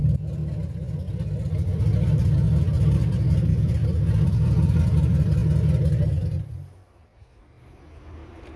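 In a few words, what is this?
car engine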